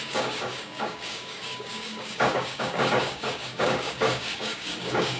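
A hand wiping dry-erase marker writing off a whiteboard: a series of short rubbing strokes of palm on the board's surface, coming closer together in the second half.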